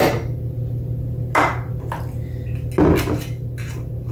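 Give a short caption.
Kitchen handling sounds from an oil bottle and a blender jar on a countertop. A quick run of small clicks.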